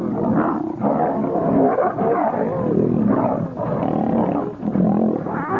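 Two male lions fighting, roaring at each other almost without a break.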